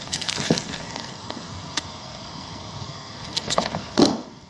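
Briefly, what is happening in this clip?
Light metallic clicks and rattles from hand tools being handled: a steel tape measure and a drill fitted with a hole saw.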